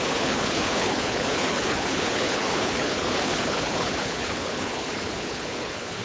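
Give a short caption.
Water rushing out of a reservoir's outlet conduits.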